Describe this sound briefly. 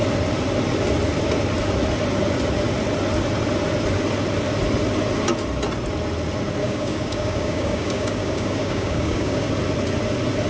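Kitchen range hood fan running with a steady hum, with a few short knocks of cookware on the stove.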